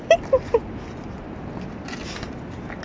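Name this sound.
clicks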